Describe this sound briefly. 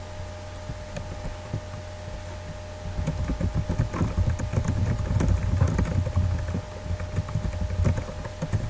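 Typing on a computer keyboard.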